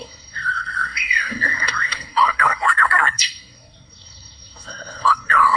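White-rumped shama (Bornean murai batu) singing: warbled whistles, then a loud rapid run of sharp down-slurred notes about two and a half seconds in. After a short pause a new phrase starts near the end with a rising whistle and another fast run.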